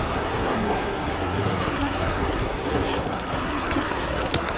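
Steady rushing of a small, shallow river flowing over a riffle, with a few short clicks about 4.3 seconds in.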